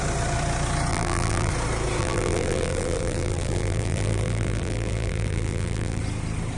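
Ford pickup truck's engine idling steadily.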